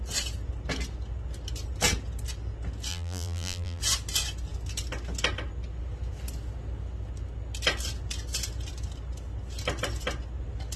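Aluminium foil crinkling in irregular sharp snaps as hands pat and rub dry seasoning into a rack of ribs lying on it, over a low steady hum.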